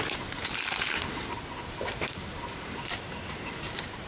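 Clear plastic packaging bags crinkling as small circular saw blades packed in them are handled, mostly in the first second or so, followed by a few light clicks.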